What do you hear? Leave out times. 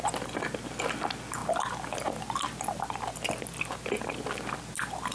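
Open-mouthed chewing of sticky Swedish candy, including black licorice: irregular smacking and clicking as the chewy sweets stick to the teeth.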